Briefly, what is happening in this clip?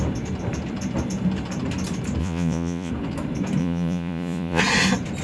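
Passenger train running along the track, heard from inside the carriage.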